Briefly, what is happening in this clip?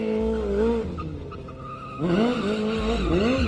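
Stunt motorcycle engine revving hard, rising and falling in pitch as the throttle is worked.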